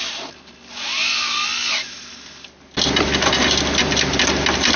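Small rotary tool with a brush wheel running against soldered fine-silver chain links, cleaning up the solder joints. It comes in short snippets with abrupt cuts between them, and the last, louder stretch is a rapid scratchy clicking of the brush over the links.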